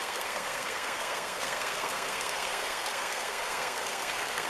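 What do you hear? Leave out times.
Hail and heavy rain falling on a wet street: a steady hiss dotted with faint ticks of stones striking.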